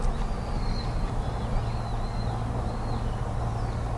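A bird calling over and over, a string of short high chirps about twice a second, over a steady low rumble.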